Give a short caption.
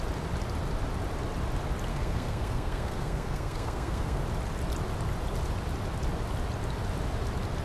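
Steady rain falling: an even hiss with a deep low rumble underneath and scattered single drops ticking.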